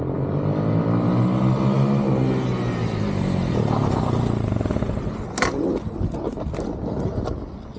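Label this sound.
motorcycle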